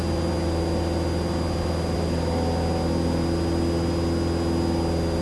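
Single-engine Cessna's piston engine and propeller droning steadily at climb power, heard through the intercom audio feed, with a faint steady high whine over it.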